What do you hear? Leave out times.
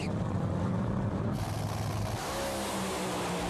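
Top Fuel dragster's supercharged, nitromethane-burning V8 engine running very loud during a run at the drag strip, a dense roar without letup.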